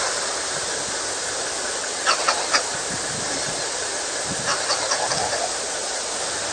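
Two short bursts of quick, bird-like animal calls, about two and four and a half seconds in, over a steady background hiss.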